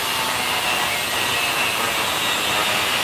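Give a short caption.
Angle grinder with a thin cutting disc cutting a metal plate.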